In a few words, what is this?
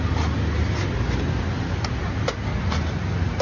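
cleaver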